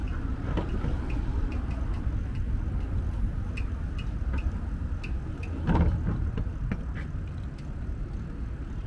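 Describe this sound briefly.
Road traffic heard from a cycle path beside the road, over a steady low rumble.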